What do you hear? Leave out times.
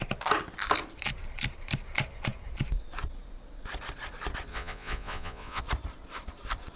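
Chef's knife chopping on a wooden cutting board, a run of sharp regular knocks.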